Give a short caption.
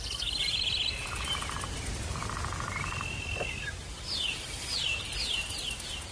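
Birds chirping and calling, with runs of short quick notes, over steady outdoor background noise.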